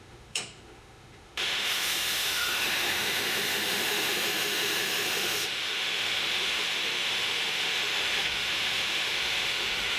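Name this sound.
belt grinder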